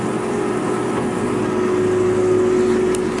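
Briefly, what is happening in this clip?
Secura air fryer running: its fan whirs steadily over a constant hum.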